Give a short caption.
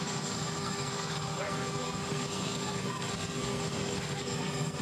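Steady drone and whine of aircraft turbine engines running, holding several unchanging tones.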